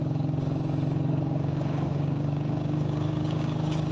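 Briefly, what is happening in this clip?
Motorcycle engine running steadily while being ridden, heard from the rider's seat. A brief sharp click.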